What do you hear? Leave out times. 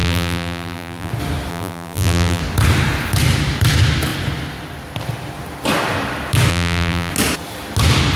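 A basketball is dribbled on a hardwood gym floor, in runs of quick bounces with short pauses between them. Each bounce echoes in the large hall.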